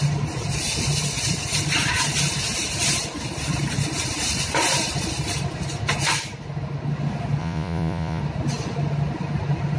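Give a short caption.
Steady low drone of the ship's machinery.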